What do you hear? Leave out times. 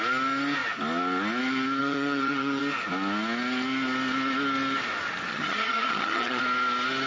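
Dirt bike engine being ridden.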